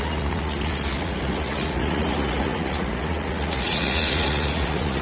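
Steady outdoor background noise: a constant low hum under a light hiss, with a brief louder hiss about four seconds in.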